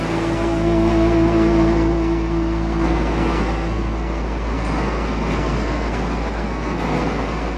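Steady roar of Niagara Falls, water pouring over the brink, with a deep low rumble. A steady hum sounds over it for the first four or so seconds, then fades out.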